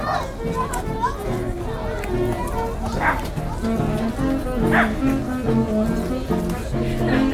Singer, Victoria Park, London, UK - Singer
This singer performed while I was walking through Victoria Park Food Market.
MixPre 3 with 2 x Sennheiser MKH 8020s
England, United Kingdom